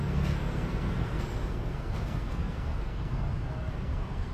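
Steady low rumble of street traffic, with motor scooters.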